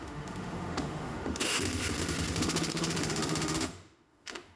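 Cordless drill/driver running as it drives a screw through the side of a kayak hull. About one and a half seconds in it breaks into a loud, rapid, even rattle as the screw tightens down, then stops suddenly near the end.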